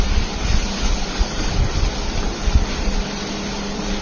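Sliced onions, curry leaves and spice masala frying in a non-stick pan, a steady sizzle with a spatula stirring and scraping through it in soft, irregular knocks.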